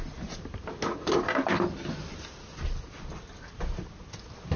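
A few soft clicks and knocks from makeup items being handled, with a louder cluster of taps about one and a half seconds in.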